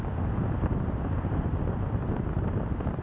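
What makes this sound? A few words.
car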